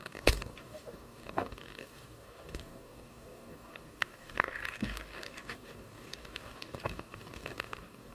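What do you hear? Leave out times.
Dyed gym chalk dusted with cornstarch being squeezed and crumbled between the fingers: irregular crackling crunches.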